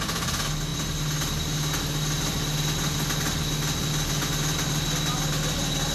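Small engine of a portable fire pump starting. A few sharp strokes right at the start give way, about half a second in, to the engine running at a steady speed.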